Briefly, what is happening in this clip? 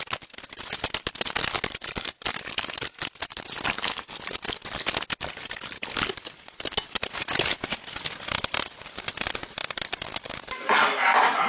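Chef's knife chopping onion, green bell pepper and garlic on a wooden cutting board: quick runs of knocks of the blade on the wood, with short pauses.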